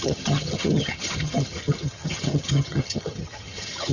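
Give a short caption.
Wild boars grunting around a bamboo pen, with scattered short knocks and rustles among the grunts.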